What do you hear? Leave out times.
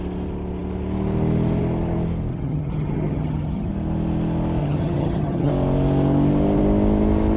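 KTM 1290 Super Adventure R's 1301 cc LC8 V-twin under way at speed. The engine note falls as the throttle is eased.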